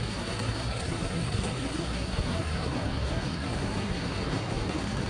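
Motorcycle ridden at speed, heard from on board: the engine runs under steady load behind a thick rush of wind noise, with no clear gear changes or revving.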